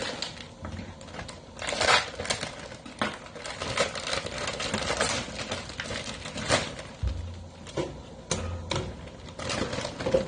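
Plastic bag of spinach noodles crinkling and rustling as it is handled and opened, an irregular run of crackles and clicks.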